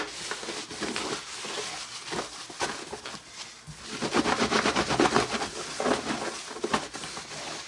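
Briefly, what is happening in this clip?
Paper towel rubbing and scrubbing over a hard plastic game tray, with small scattered taps and clicks.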